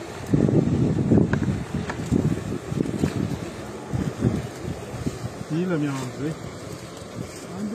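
Indistinct men's voices talking, with wind buffeting the microphone; a single voice stands out about six seconds in.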